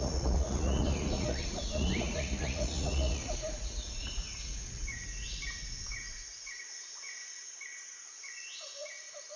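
A deep rumble that fades out and then cuts off about six and a half seconds in, under evenly repeated high chirps like birds or insects, with a few falling sweeps early on.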